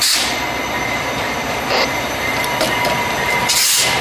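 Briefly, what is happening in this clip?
VIA Rail EMD F40PH-2 diesel locomotive pulling a passenger train past at close range, its engine rumble growing louder as it nears.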